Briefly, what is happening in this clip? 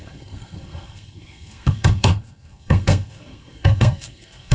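Kitchen knife cutting onion on a cutting board.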